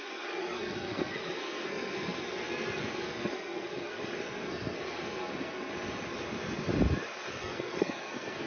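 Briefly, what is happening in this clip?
Airbus A380-800 taxiing, its four jet engines running at taxi power as a steady noise with a faint high whine.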